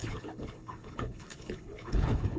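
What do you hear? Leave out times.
Wind on the microphone and water lapping against a small boat.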